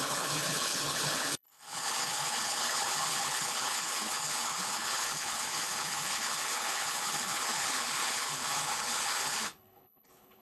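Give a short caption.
Wire-feed welder arc running on steel.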